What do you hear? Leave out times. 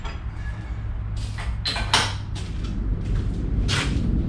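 Steel engine hoist (cherry picker) being rolled on its casters across a concrete floor, with a string of short metal clinks and knocks.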